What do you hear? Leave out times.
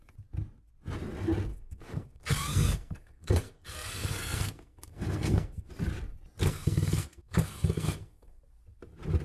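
Ridgid cordless driver backing screws out of a charger's metal case, running in many short bursts with pauses between them.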